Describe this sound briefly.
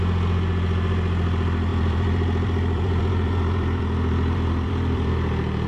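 Mahindra 3525 tractor's diesel engine running steadily as it pulls a box blade through dirt, its note shifting a little as the load changes.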